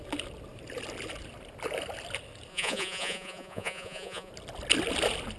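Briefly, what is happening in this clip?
Kayak paddle strokes dipping and splashing in calm water at an uneven pace.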